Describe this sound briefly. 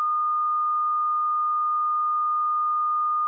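Steady, unbroken line-up test tone, a single pure pitch, laid with colour bars at the head of a broadcast tape to set audio levels.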